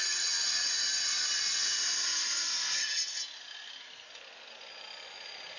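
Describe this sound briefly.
Hitachi angle grinder cutting a bluestone paver.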